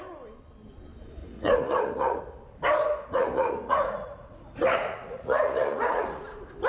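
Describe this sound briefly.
A dog barking over and over, in runs of short, sharp barks.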